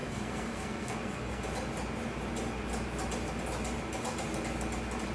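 A spoon stirring milk in a metal saucepan, scraping the bottom in a run of faint, irregular ticks, over the steady hiss of a portable gas burner. The scraping keeps the sugared milk base from catching on the bottom of the pan while it heats.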